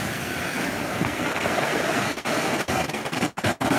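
Ocean surf breaking, with wind buffeting a phone's microphone. The sound cuts out briefly twice about three and a half seconds in, as the phone is moved.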